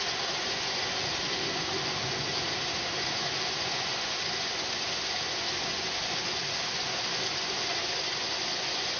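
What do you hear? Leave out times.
Torrential rain pouring down onto pavement, hedges and rooftops.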